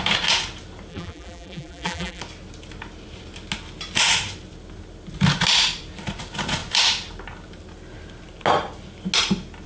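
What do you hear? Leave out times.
Kitchen knife chopping onions on a glass chopping board: sharp, irregular clacks of the blade striking the board, coming in quick runs with short pauses between.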